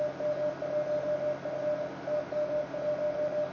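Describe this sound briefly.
Transceiver's CW sidetone: a single steady beep keyed on and off in the dots and dashes of Morse code as a CQ call is sent, over a constant hiss.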